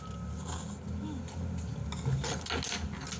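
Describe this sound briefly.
Eating utensils clinking and knocking against dishes.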